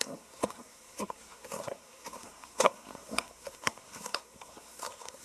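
Plastic play dough molds and tools handled on a tabletop: irregular light taps, clicks and squishes, the loudest about two and a half seconds in.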